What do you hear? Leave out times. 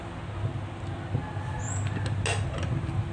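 Pineapple chunks being moved on a wooden chopping board.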